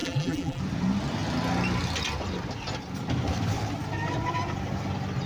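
Van engine running and tyre noise from inside the cabin while driving, a steady low rumble with a faint click about two seconds in.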